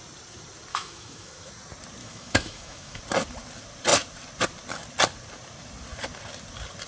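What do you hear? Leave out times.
Cobblestones clacking against each other as they are handled and set, in irregular sharp knocks, sometimes two in quick succession.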